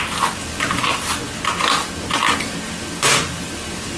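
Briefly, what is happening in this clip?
Handling noises as a Denman-style hairbrush and fingers work through wet curly hair.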